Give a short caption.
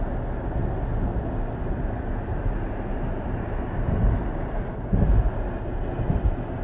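Steady road and tyre noise of a car driving at highway speed, heard from inside the cabin.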